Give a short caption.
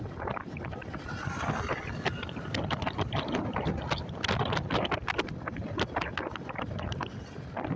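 Wind buffeting the microphone of a moving Yamaha scooter, with the scooter's engine and tyre noise underneath.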